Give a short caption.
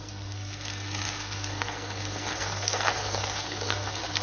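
A flat piece of pişi dough sizzling as it is laid into hot oil in a frying pan.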